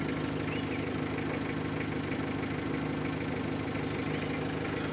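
Vehicle engine running steadily at idle or a slow, even pace, a low hum that holds one pitch throughout.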